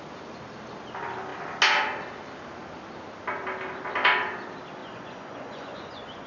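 Two sharp metallic clanks on a steel winch bumper, about one and a half seconds in and again about halfway through. Each is preceded by a short scrape and followed by brief ringing.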